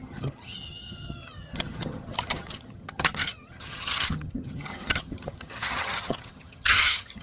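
A cat meows once about half a second in. Scattered clicks and short bursts of rattling rustle follow as dry cat food is put out in plastic trays for the crowding cats.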